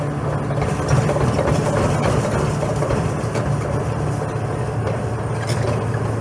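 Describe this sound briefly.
Diesel engine of a Laurini Muletrax 2500 crawler track carrier running under load as the machine travels, with the clatter of its steel tracks.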